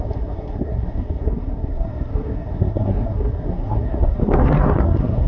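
Vehicle running along a rough gravel road, with a steady low rumble and wind buffeting the microphone. A louder gust comes about four and a half seconds in.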